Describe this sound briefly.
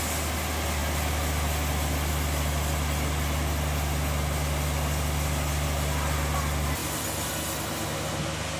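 Sawmill machinery running as a steady mechanical noise.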